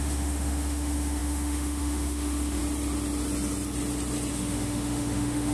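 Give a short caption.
Combine harvester running at close range while harvesting wheat: a loud, steady drone of its engine and working machinery.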